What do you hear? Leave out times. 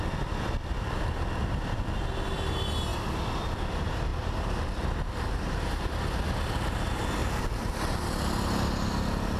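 Honda Navi's small single-cylinder engine running at a steady cruise in traffic, mixed with loud, steady wind rush on the microphone. A few faint short tones from other traffic come and go.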